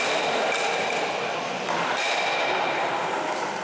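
Stocks (Eisstöcke) sliding across the hard playing surface: a loud, steady gliding rush with a faint whistle, a fresh slide starting about two seconds in.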